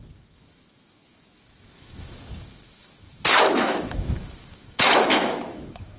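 Three shotgun shots fired at ducks flying over, about a second and a half apart, each a sharp crack followed by a short fading tail.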